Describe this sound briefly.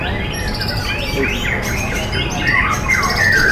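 White-rumped shamas (murai batu) singing in competition: a dense, unbroken jumble of varied whistles, trills and chirps, several birds overlapping.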